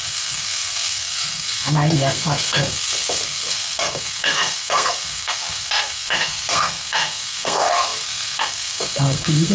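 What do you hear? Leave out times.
Meat and chilies sizzling in oil in a wok, a steady high hiss, while a metal spoon scrapes and clicks against the wok many times as the food is stirred.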